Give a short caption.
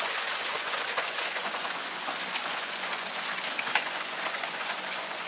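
Hail and rain falling steadily, a dense patter of many small impacts with a few louder single hits.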